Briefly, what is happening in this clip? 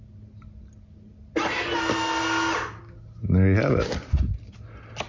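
FoodSaver V4880 countertop vacuum sealer finishing its heat-seal cycle: a low steady hum.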